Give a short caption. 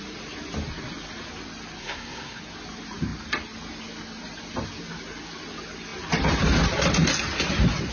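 Aquarium water sloshing and splashing as a man wades in the tank trying to net a tarpon, with scattered small splashes.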